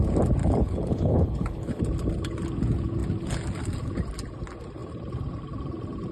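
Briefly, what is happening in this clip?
Wind buffeting the microphone on an open fishing boat.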